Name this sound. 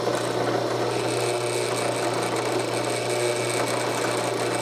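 drill press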